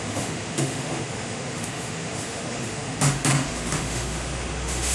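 Two sharp knocks in quick succession a little over three seconds in, with a fainter click before and after, over steady background noise.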